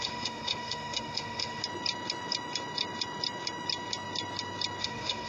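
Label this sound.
clock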